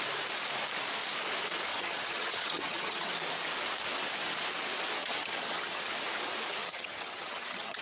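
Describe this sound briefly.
Rain falling on forest foliage and leaf litter: a steady hiss with scattered, irregular sharp drop hits.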